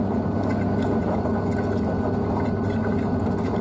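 Blomberg WNF9448 front-loading washing machine tumbling its load during the wash: a steady drum-motor hum with wet laundry sloshing and splashing in the water.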